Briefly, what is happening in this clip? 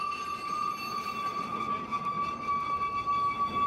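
Narrow gauge steam locomotive's whistle sounding one long steady blast, its pitch sagging slightly, over the rumble of the running train.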